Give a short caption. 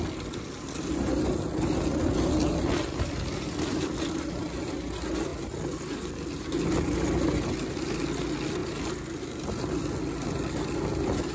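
Go-kart engine running under throttle as the kart is driven over rough grass, the engine note rising and falling.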